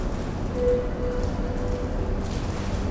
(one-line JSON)
{"title": "Western train station, Zachodnia, Poznan - sliding doors", "date": "2020-03-18 06:33:00", "description": "underpass at the western train station in Poznan. the stairs to the station are separated by heavy, glass sliding doors which make lamenting sound when opening and closing. the knocking sound towards the end is an escalator. it's early in the morning, a few people passing by. train announcements diffused in the long corridor. (roland r-07)", "latitude": "52.40", "longitude": "16.91", "altitude": "79", "timezone": "Europe/Warsaw"}